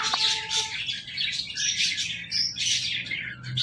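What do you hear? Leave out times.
Indian ringneck parrot calling.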